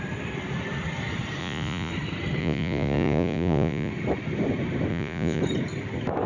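Motorcycle running along a road, recorded from on the bike, with wind rushing and buffeting over the microphone.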